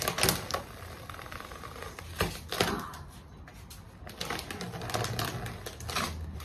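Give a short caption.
Vinyl car wrap being peeled off a car door, the adhesive film crackling and rustling in quick, irregular clicks as it comes away from the paint.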